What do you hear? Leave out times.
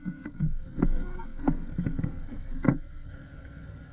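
Motorcycle engines.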